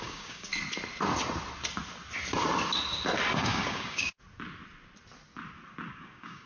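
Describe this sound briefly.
Tennis balls being struck by racquets and bouncing on an indoor hard court, sharp pops with a hall echo. Two busy stretches of rallying are separated by a quieter middle stretch of fainter hits.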